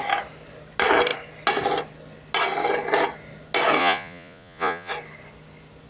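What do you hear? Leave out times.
A metal spoon scraping and knocking against a non-stick frying pan as cooked rice stir fry is scooped out.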